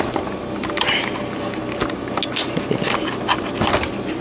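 Irregular light clicks and knocks of a hand-held phone camera being moved and handled, with a short rush of noise near the end.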